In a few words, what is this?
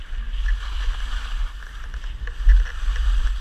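skis on snow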